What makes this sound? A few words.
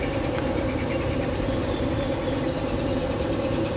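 cricket bat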